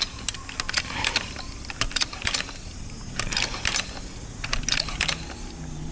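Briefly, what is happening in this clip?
Hand-pumped uklik air rifle being handled and pumped.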